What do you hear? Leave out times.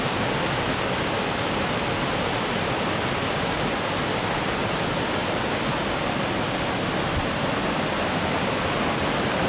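Mountain stream rushing over boulders in small cascades.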